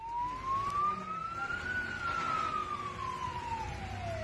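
Emergency vehicle siren in a slow wail, rising for about two seconds and then falling again, over the rumble of road traffic.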